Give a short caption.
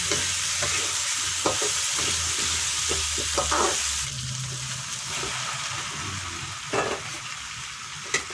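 Chili spice paste sizzling in hot oil in a pan, with a metal spatula scraping and knocking against the pan as eggplant slices and fish head pieces are stirred in. The sizzling hiss is steady, and the spatula strikes come irregularly.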